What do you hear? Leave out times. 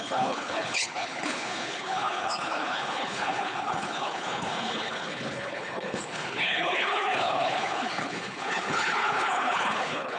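Basketball game in a gym: the ball bouncing on the court among repeated sharp knocks, under continual spectator shouting and chatter, echoing in a large hall.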